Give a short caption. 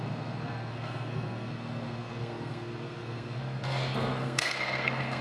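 A steady low mechanical hum.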